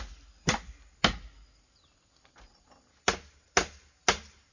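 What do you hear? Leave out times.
Hammer driving nails into bamboo roof slats.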